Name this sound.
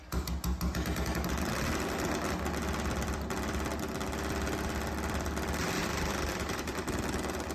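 car engine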